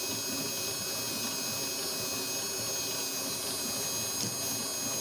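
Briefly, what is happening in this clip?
Vevor 7.4-quart stand mixer running steadily with its stainless steel paddle, creaming butter with white and brown sugar.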